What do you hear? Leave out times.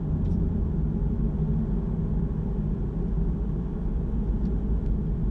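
Car engine and road noise heard from inside the cabin while driving: a steady low rumble.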